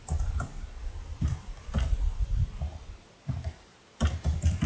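Computer keyboard keystrokes: short clicks with dull low thuds, coming in irregular runs, with a brief pause a little before the end.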